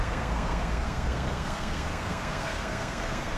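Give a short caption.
Gusty wind buffeting the microphone.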